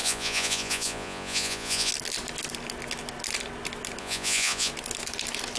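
Foil trading-card booster pack crinkling and tearing as it is opened by hand. A dense run of crackles comes first, then a brief lull and a few sharper single crackles about a second apart.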